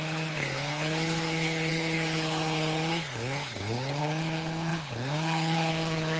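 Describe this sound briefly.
Stihl MS 881 two-stroke chainsaw sawing through a thick tree trunk.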